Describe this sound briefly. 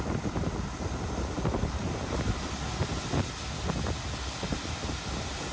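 Case IH tractor's diesel engine running steadily, driving the auger of a J&M grain cart that is unloading shelled corn into a gravity wagon.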